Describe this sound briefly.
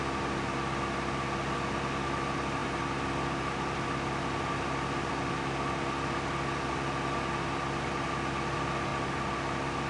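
Steady drone of an aircraft's motors and propellers, holding several fixed tones without change.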